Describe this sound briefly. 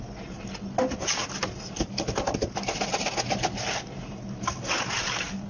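A timber screed board being worked back and forth across wet concrete to level it, scraping over the mix with irregular knocks and clicks.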